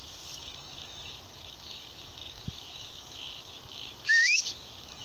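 A single sharp rising whistle, about half a second long, about three-quarters of the way through, of the kind used to call a dog back. It sounds over a faint steady high-pitched background, with one small click midway.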